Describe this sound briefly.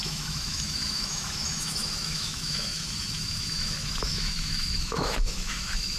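A steady, high-pitched outdoor animal chorus runs throughout.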